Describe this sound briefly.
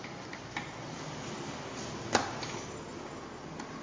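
Screwdriver work on a blender base: several sharp clicks and knocks of the metal tool and screws against the plastic housing and circuit board.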